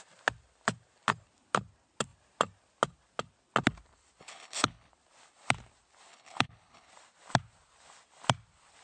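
A hatchet driving a wooden tent stake into the ground with sharp knocks, about two or three a second at first and then about one a second, stopping near the end.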